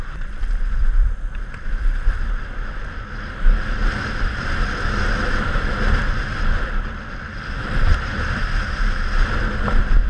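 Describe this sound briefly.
Downhill mountain bike rolling fast over a rough dirt trail: a continuous rush of wind buffeting a helmet-mounted camera.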